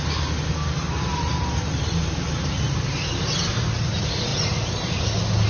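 Steady high-pitched insect chorus, one unbroken shrill drone, over a low rumble, with a few faint brief chirps.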